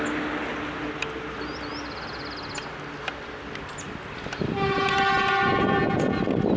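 Approaching diesel locomotive sounding its horn, a steady multi-tone blast starting about four seconds in and lasting about two seconds, over the low hum of the engine; loud irregular rumbling follows near the end.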